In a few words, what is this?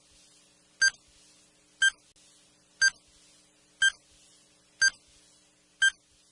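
timer beep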